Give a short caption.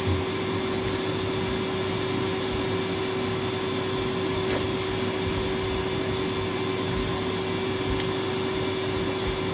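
Steady mechanical hum with one constant tone, like a motor or appliance running, with a few faint clicks of fingers against a small steel bowl.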